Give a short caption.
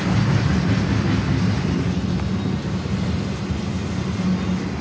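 Cars of an empty intermodal freight train, flatcars with folded-up trailer hitches, rolling past close by.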